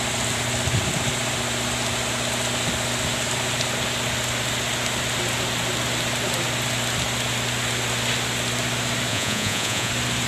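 Steady rain falling on trees and grass, an even hiss that holds without let-up, with a faint steady low hum underneath.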